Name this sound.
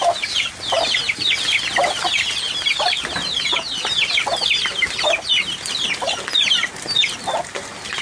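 chickens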